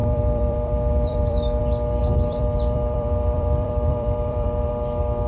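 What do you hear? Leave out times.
Vintage Proctor Silex blender's small electric motor running continuously, being run toward burnout.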